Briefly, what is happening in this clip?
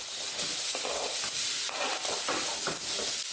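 A kitchen knife chopping zucchini on a plastic cutting board in quick runs of sharp taps.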